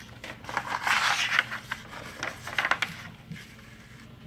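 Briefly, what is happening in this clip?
A sheet of printer paper being folded and creased by hand on a tabletop: irregular rustling and crinkling with sharp taps and swishes as the fingers press and run along the folds, louder in a few short bursts.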